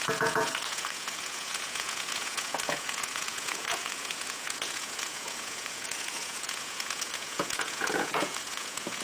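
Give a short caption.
Fried rice sizzling in a stainless steel pan while a wooden spoon stirs and scrapes through it.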